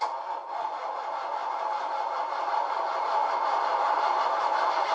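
Beier SFR-1 sound controller playing its simulated engine sound through a small speaker: it comes on suddenly just after the start and then runs steadily at idle. The transmitter stick has just been set to switch the sound on.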